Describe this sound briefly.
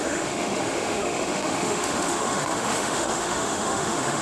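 Canister gas camping stove burning steadily under a metal mug, a constant rushing flame noise.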